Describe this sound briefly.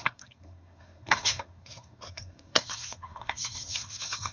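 A round blending brush rubbed in circles over white cardstock to blend ink into a sky, giving a soft scratchy swish.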